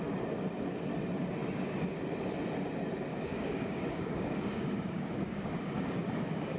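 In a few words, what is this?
train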